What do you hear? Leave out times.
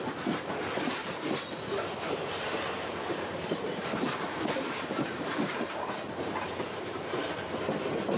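Freight train's covered hopper wagons rolling past close by: steady wheel-on-rail rumble with a dense run of clicks and clatter from wheels crossing rail joints.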